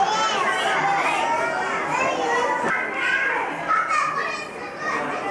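Several children talking and calling out over one another, high voices mixed with some adult speech, as in a busy public hall.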